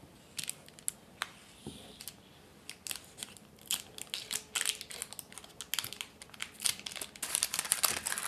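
Baking paper crinkling and crackling as it is peeled open from a block of set chocolate ganache. It starts as a few scattered crackles and grows denser and louder toward the end.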